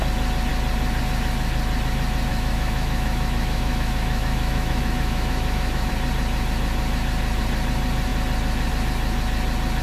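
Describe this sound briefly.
A car engine idling steadily, an even hum that does not change.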